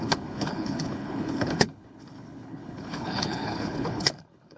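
Hand cable cutters working through a 10-gauge, three-wire electrical supply cable, with a steady gritty noise and sharp snaps about two seconds in and again near the end as the blades close through it.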